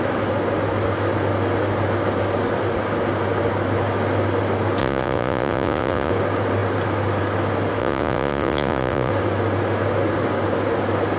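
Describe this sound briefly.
Steady machine hum and hiss from a running appliance, with a few faint clicks.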